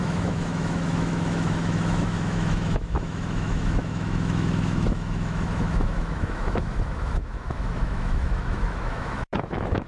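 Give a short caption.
Road and engine noise of a moving car heard from inside the cabin, with a steady low hum through the first part.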